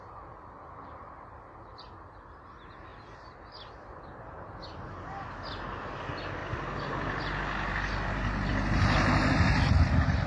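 Small birds chirping in short, repeated calls. A low rumble grows steadily louder from about halfway through, peaking near the end with a few dull thumps.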